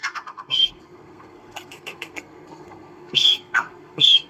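Caged grey francolin (Dakhni teetar) calling at night: loud, short, shrill call notes about a second apart, with quick runs of sharp ticking notes between them.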